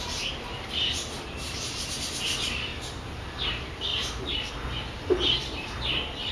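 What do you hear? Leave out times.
Purple sunbird chirping.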